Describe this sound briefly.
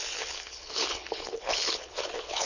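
Close-miked crunching and chewing as two people bite into deep-fried, crumb-coated cheese corn dogs, one with a red crust and one with an orange breadcrumb crust.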